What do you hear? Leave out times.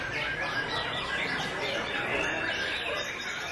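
Many caged white-rumped shamas (murai batu) singing at once: a dense, continuous tangle of overlapping whistles and quick trills.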